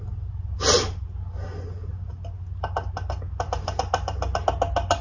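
Fork oil pouring from a measuring cup into an upright motorcycle fork tube. It runs as a fast string of small pitched plinks and gurgles during the last two and a half seconds. About a second in there is one short, sharp breath.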